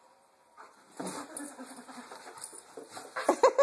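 Doberman vocalizing excitedly as it lunges for a treat held just out of reach, starting about a second in. Near the end a person breaks into rhythmic laughter.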